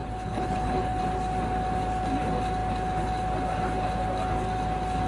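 A steady mechanical hum: a low rumble with a single constant high tone over a noisy whir.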